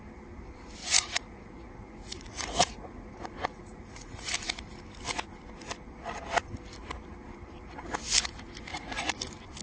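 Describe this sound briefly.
Plastic Lego bricks and Technic parts clicking and snapping together as they are handled and pressed into place, in irregular sharp clicks.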